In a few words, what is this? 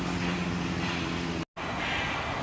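jet engine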